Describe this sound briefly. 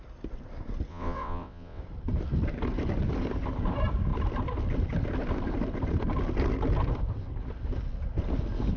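Mountain bike descending a dirt trail: rattling clicks from the bike over the bumps.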